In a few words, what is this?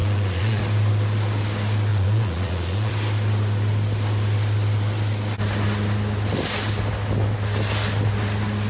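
boat engine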